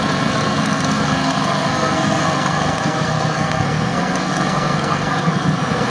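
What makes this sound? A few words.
4x4 engine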